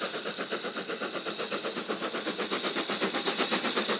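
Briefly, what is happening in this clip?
BR Standard Class 4 2-6-0 steam locomotive 76017 working a passenger train past at close range.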